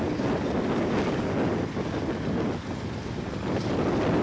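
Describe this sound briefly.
Diesel freight locomotives running as the train pulls past.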